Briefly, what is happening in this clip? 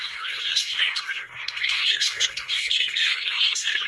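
A flock of budgerigars chattering and warbling.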